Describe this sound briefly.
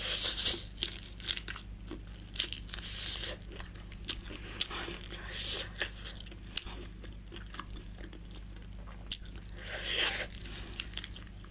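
Close-up bites and chewing of a spicy chicken drumstick.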